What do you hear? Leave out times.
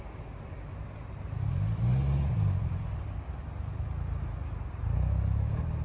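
Car engines moving off at low speed.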